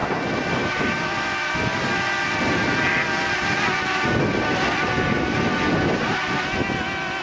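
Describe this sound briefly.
Quadcopter drone's propellers buzzing in a steady whine made of several tones at once.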